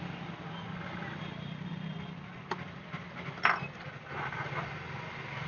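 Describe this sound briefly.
A few sharp small clicks and taps as the mainboard and its connectors are pried up and lifted out of a Xiaomi Redmi Note 4G phone by hand.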